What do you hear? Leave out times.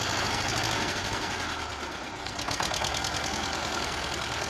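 A T-25 tractor's two-cylinder air-cooled diesel is cold-started in winter after preheating. The starter turns it with a steady whine.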